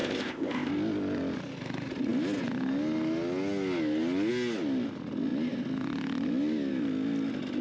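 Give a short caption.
Dirt bike engine ridden hard across sand, heard close from the rider's own bike. Its pitch climbs and drops again and again as the throttle opens and closes through the gears.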